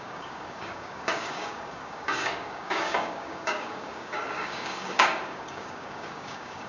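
Metal spoon scraping and clinking against a small aluminium vaporizer pan and a sheet-metal tray as oxalic acid crystals are spooned in: about half a dozen short scrapes and taps between one and five seconds in.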